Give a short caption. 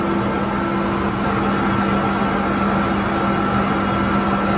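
Mini metal lathe running steadily.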